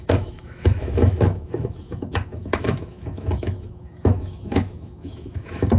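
A screwdriver and pliers prying and knocking at the hard plastic switch housing of a DeWalt 18 V drill, making irregular sharp clicks about every half second. The loudest click comes near the end. The part is tough to get apart.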